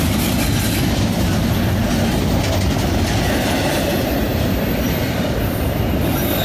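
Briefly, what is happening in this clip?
Norfolk Southern freight train rolling by, a steady rumble of wheels on rail with high-pitched wheel squeals that come and go.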